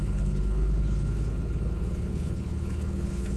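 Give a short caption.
Inside a MAZ-203 city bus under way: its diesel engine runs with road noise.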